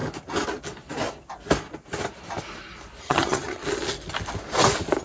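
Scissors cutting open a cardboard mailer box and its packing tape, with cardboard scraping, rustling and knocking as the box is handled; a string of irregular snips and clicks.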